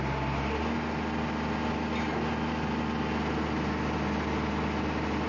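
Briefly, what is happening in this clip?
A large engine running steadily with a low, even hum.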